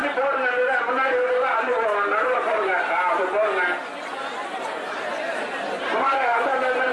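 A man's voice announcing over a horn loudspeaker, with crowd chatter underneath. It eases off briefly around the middle.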